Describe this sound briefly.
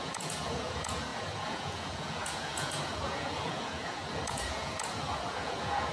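Computer mouse clicks, sharp and separate at irregular intervals, some in quick pairs, over a faint steady background hiss.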